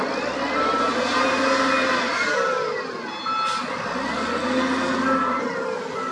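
SDLG wheel loader's diesel engine revving up and down as the machine works back and forth, with a reversing alarm beeping in short, spaced beeps.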